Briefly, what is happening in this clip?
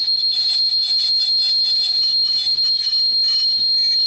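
Regional train of n-Wagen (Silberling) coaches passing close by, with loud running noise and a steady high-pitched squeal held throughout.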